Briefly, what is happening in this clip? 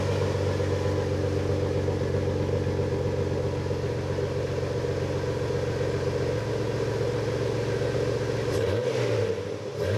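Jeep Wrangler LJ's 4.0-litre straight-six, breathing through a Banks exhaust system, starting.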